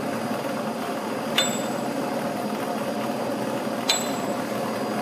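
Steady running noise of a makeshift pipe-rotating rig and heat gun, with a sharp metallic clink that rings briefly, twice, about two and a half seconds apart, as the pipe turns.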